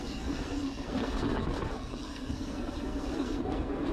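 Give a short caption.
Mountain bike riding fast down a dirt trail: tyres rolling over dirt and leaves, with the frame and chain rattling and knocking over bumps, over a steady hum.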